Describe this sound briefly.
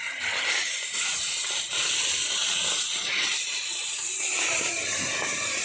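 Rohu fish sizzling steadily in hot mustard oil on a large iron tawa, with a few light scrapes of a metal spatula as the fish are turned.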